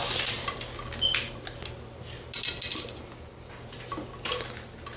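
Rods and plastic connector balls of a fort-building kit clicking and clattering against a tile floor as the frame is put together: a few separate clicks, with a short rattling clatter about halfway through that is the loudest.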